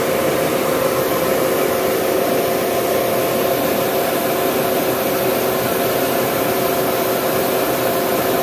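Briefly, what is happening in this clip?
Motor-driven corn dehulling mill running steadily and loudly, a constant machine hum with a rushing noise as shelled corn kernels pour through its chute during the first, skin-removing stage of milling.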